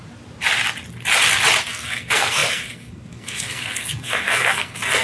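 Tissue paper rustling and crumpling as hands lift it out of a cardboard box, in a run of separate rustles starting about half a second in.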